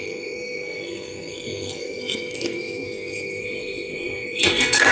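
Wooden spoon stirring chopped onion and mashed potato in a glass bowl: a few faint clicks, then a short loud scrape against the bowl about five seconds in, over a faint steady hum and high whine.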